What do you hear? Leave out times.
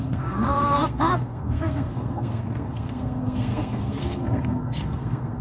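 Chickens clucking.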